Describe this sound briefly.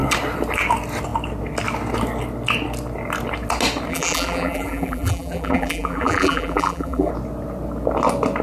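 A person chewing and biting crispy fried chicken wings, with scattered sharp crunches and mouth clicks.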